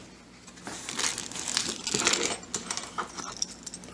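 Packaging crinkling and rustling as hands rummage through items in a cardboard box. The sound starts about a second in and dies away near the end.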